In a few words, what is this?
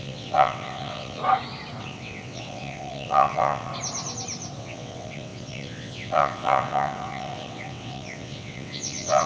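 dog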